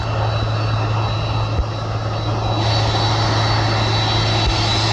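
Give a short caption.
Boeing 747-400's four turbofan engines whining at taxi power, with a deep hum underneath.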